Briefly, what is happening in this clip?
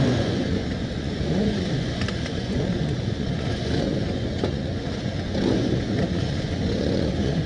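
Many motorcycles idling together, with riders now and then blipping a throttle so an engine revs up and drops straight back.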